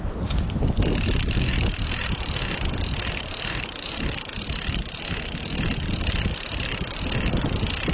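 Wind buffeting the microphone. From about a second in, a steady high whirr from the spinning spool of a multiplier reel on free spool as line pays out.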